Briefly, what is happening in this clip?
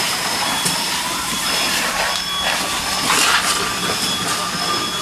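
Large house fire burning: a steady rushing hiss broken by scattered sharp cracks and pops, over a low steady hum, with short high-pitched beeps recurring now and then.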